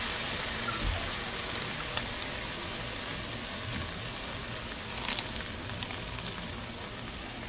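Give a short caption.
Food frying in butter on a Blackstone 17-inch griddle.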